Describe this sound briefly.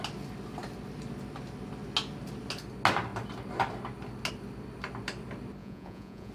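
A wooden spatula stirring a thick paste in a small metal saucepan on a gas stove.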